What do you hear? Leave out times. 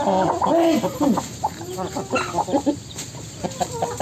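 Chickens clucking in short calls as they feed, over many small ticks of beaks pecking at the ground.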